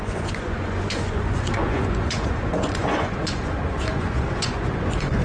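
Sharp, unevenly spaced clicks and light taps, about two a second, with one longer scraping stroke about two and a half seconds in. Near the end a louder, low background rumble cuts in.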